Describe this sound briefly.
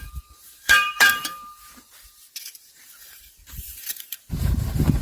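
Hard objects knocked together in three sharp clinks, each with a brief ringing tone, the last two close together.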